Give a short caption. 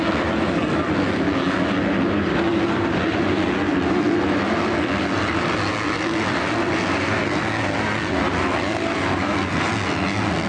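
Several motocross dirt bike engines running hard together, a continuous loud buzz whose pitch wavers up and down as the riders work the throttles.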